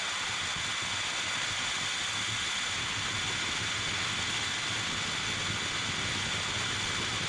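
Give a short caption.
Radio-controlled helicopter running in flight, heard from the camera mounted on it: a steady high whine of its motor over the rush of its rotors.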